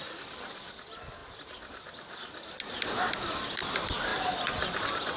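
Outdoor garden ambience with faint high bird chirps. In the second half comes a run of sharp clicks and taps, the loudest about a second after they begin.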